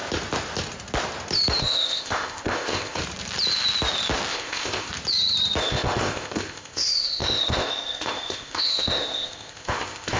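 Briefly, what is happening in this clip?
Aerial fireworks going off in quick succession: repeated launch bangs and crackling star bursts.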